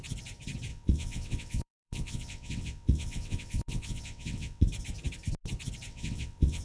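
Marker scribbling on paper, a continuous scratchy texture, with a low thump every couple of seconds. A short high ding comes about six and a half seconds in.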